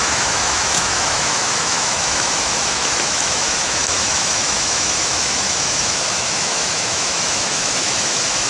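Steady outdoor hiss, brightest in the high range, with three faint sharp ticks in the first half.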